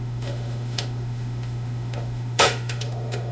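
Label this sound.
torque screwdriver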